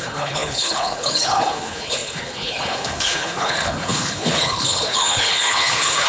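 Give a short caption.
Basketball being dribbled on a hardwood gym court.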